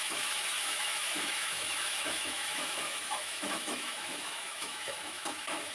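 Onions and freshly added chopped tomatoes sizzling in hot oil in a steel kadhai, the hiss slowly dying down, with a steel spatula scraping and clicking against the pan a few times.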